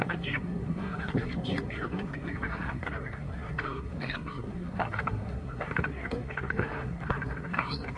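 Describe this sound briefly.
A small flock of budgerigars chattering and chirping in quick, scratchy bursts, over a steady low hum.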